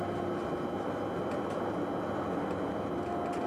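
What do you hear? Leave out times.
Electric train heard from the driver's cab while running: steady wheel-on-rail rumble with the hum of the traction motors at a few steady pitches.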